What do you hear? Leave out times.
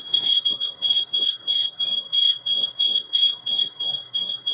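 Piezo buzzer of a homemade seismograph sounding in short high-pitched beeps, each one an alarm as the hanging pendulum touches its contact while the board is shaken.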